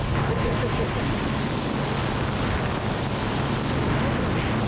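Motorboat running at speed: a steady low engine hum under rushing wind on the microphone and the hiss of the churning wake.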